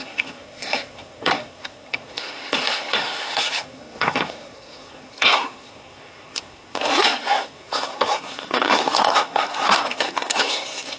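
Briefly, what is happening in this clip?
A cardboard mail package being opened with a folding pocket knife: tape and cardboard cut and scraped, paper rustling and crinkling, with many sharp clicks and knocks.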